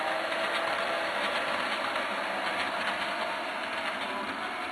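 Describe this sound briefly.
Model train running on the layout track.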